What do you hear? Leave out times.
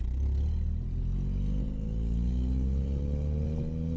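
Exhaust of a 2016 VW Golf R's turbocharged 2.0-litre four-cylinder, running a catless downpipe with the factory resonator and rear muffler, heard from the back of the moving car. The note climbs in pitch and drops back several times as the car accelerates through the gears.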